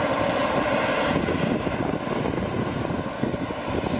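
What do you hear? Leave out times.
Aircraft engine noise: a steady rumble with a whine held over it, with no sudden changes.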